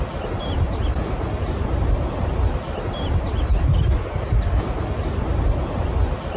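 Songbirds chirping with short, high, repeated notes scattered throughout, over wind gusting on the microphone in low rumbles that swell about halfway through and near the end.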